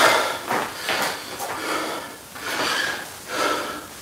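A man's faint, short, noisy breaths, one every half second to a second, from the effort of a deep lunge exercise.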